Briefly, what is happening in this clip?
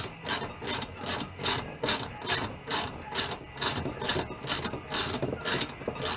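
Hand ratchet with a 9/16 socket clicking as it backs a nut off a steel pedal-assembly bolt, while a wrench holds the other side.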